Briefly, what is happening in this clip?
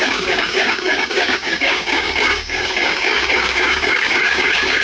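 Cooked stinging nettle being churned into a paste in a black iron karahi with a stirring stick.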